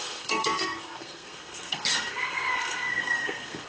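A few quick, sharp ringing clanks of metal cookware about half a second in, then a rooster crows once, a drawn-out call lasting about a second and a half.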